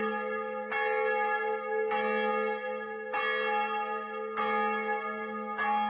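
A single church bell tolling slowly and evenly, struck about once every 1.2 seconds (five strikes), each stroke ringing on over a steady low hum.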